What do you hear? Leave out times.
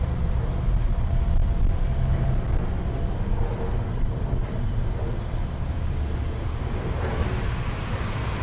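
Road traffic on a snowy street.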